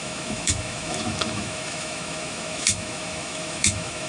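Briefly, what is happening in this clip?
Curved-blade fly-tying scissors snipping through spun deer hair as a bomber fly's body is trimmed to shape.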